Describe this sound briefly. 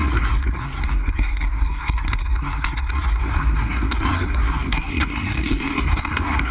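Mountain bike ridden along a dirt singletrack trail: a steady rumble of wind and motion on the camera's microphone, with tyre noise on the dirt and frequent small clicks and rattles from the bike jolting over bumps.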